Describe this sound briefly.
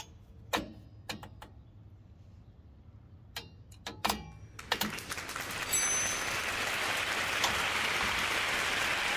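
Light metallic clinks and clicks of drum brake shoes, return springs and hardware being handled and fitted by hand.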